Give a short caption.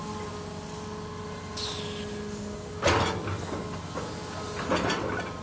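Hitachi Zaxis 200-1 hydraulic excavator digging soil: the diesel engine runs steadily under load, with a dozen or so loud, irregularly spaced scrapes and clunks as the bucket cuts into and dumps earth.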